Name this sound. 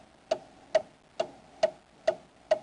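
wooden fish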